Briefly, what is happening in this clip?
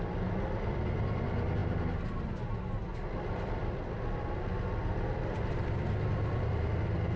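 Mitsubishi Fuso Aero Bus KL-MS86MP engine and drivetrain heard from inside the coach while it runs.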